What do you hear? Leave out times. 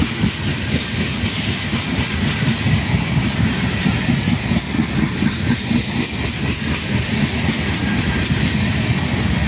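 Freight train of tank cars passing close by: a loud, steady rumble of rolling cars with the rapid clicking of steel wheels on the rails.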